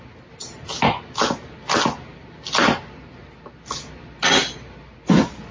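Chef's knife slicing through an onion and knocking on a wooden cutting board: about seven separate chops at an uneven pace, the last one a heavier thud.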